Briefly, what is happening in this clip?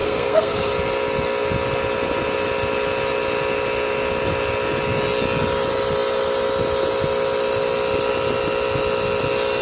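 Electric tattoo machine running with a steady, even hum.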